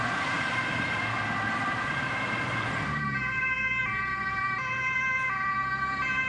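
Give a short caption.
Ambulance two-tone siren alternating between two pitches.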